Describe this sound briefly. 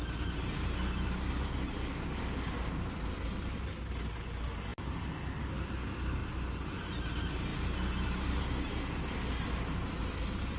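Diesel engines of heavy earthmoving machinery running, a deep continuous rumble.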